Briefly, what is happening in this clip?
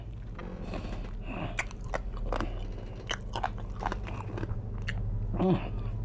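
A person chewing a mouthful of crunchy fried food, with scattered wet crunches and mouth clicks.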